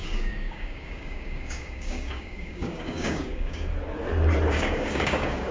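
Low hum of a passenger lift, with the knocks and slide of its doors opening, then hall ambience as someone steps out. The low hum swells about four and a half seconds in.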